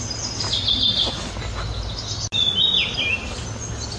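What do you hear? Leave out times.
Wild birds calling outdoors.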